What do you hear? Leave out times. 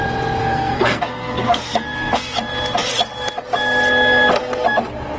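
Photo booth's photo printer printing a photo strip: a motor whine that steps between several steady pitches.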